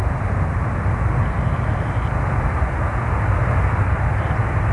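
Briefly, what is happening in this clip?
Airbus A350's Rolls-Royce Trent XWB turbofans at take-off power: a loud, deep steady rumble.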